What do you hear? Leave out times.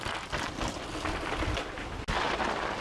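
Downhill mountain bikes rolling and skidding down a rocky dirt trail, tyres crunching over dirt and stones with knocks and rattles.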